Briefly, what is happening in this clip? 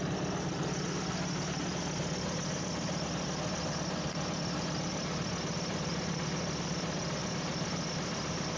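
Jeep YJ engine held at a fast idle of about 2,000 RPM on the hand throttle, running its belt-driven Sanden AC compressor converted for onboard air, with a steady high-pitched squeal over the engine's hum.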